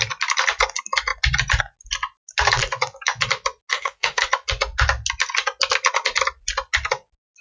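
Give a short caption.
Fast typing on a computer keyboard.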